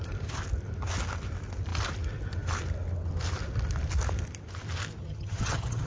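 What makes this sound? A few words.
footsteps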